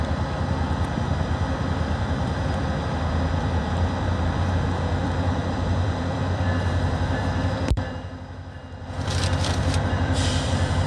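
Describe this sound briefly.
Steady mechanical rumble with faint held tones, from a train idling at the station.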